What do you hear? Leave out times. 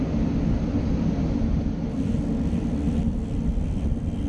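Wind rushing over an action camera's microphone on a moving road bike, with tyre and road noise.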